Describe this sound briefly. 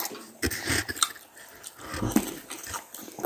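A person chewing a mouthful of pizza close to the microphone after taking a bite: irregular soft chewing sounds with small mouth clicks.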